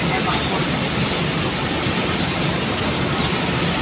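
Steady hiss with a high-pitched steady whine over it and a faint low hum underneath, dotted with a few faint short chirps.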